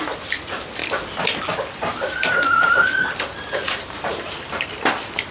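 Eating by hand from steel plates: wet lip smacks, chewing and fingers mixing rice, in a string of short sharp clicks. About one and a half seconds in, a thin high whine sounds for about a second.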